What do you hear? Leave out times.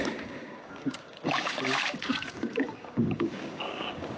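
A largemouth bass released back into the lake.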